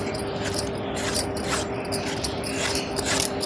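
Hand vegetable peeler scraping the skin off a raw green mango in repeated short strokes, with a faint steady hum underneath.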